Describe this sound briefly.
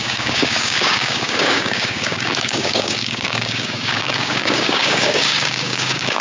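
Kohlrabi plants being pulled and cut by hand: the stiff leaves and stems rustle and crackle in many short snaps.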